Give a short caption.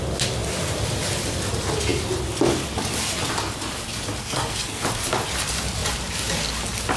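Ferrets rummaging in a plastic tub of shredded paper: a continuous crackly rustle of paper strips.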